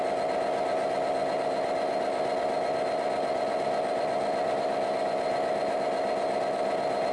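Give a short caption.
Class 66 locomotive's EMD 710 two-stroke V12 diesel engine running steadily in its engine room, a loud, unchanging drone with a strong, steady tone.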